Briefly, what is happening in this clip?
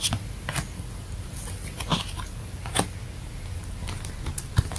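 Pokémon trading cards being flipped through by hand, each card slid off the front of the stack: faint, irregular papery clicks and flicks.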